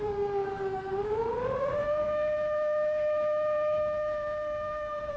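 A siren sounding one long wail. It starts suddenly, dips slightly, rises in pitch about half a second in, then holds a steady tone until it cuts off just before the end.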